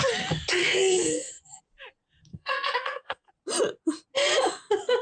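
People laughing: a first burst of laughter, a short pause about one and a half seconds in, then quick choppy ha-ha pulses.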